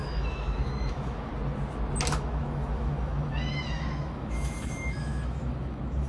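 A short, high call that rises and falls, heard once near the middle, over a steady low hum, with a single sharp click a little earlier.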